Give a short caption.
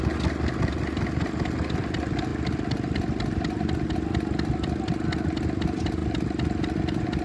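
Vintage stationary engines running, their exhaust beats making a steady, even chugging rhythm.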